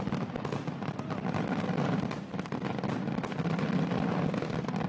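Aerial fireworks shells bursting in a dense, rapid barrage of bangs and crackles.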